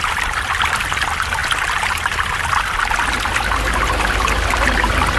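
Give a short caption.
Shallow stream running over stones: a steady trickling and rippling of water.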